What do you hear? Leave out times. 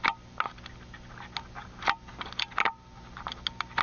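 Steel lock pick clicking and scraping against the spooled magnetic pins inside a Miwa EC cylinder lock under light tension from a tension wrench, while probing for pin 2. Irregular sharp ticks, a few louder ones.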